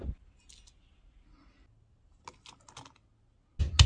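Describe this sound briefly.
Stone pestle pounding garlic and shallots in a stone mortar.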